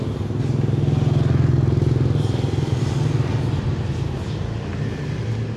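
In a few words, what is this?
motorcycle engine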